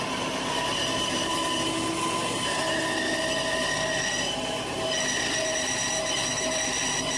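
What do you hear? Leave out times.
Small bench-top bandsaw running and cutting through a block of resin-rich old pine heartwood, a steady machine hum with several held tones over the hiss of the cut.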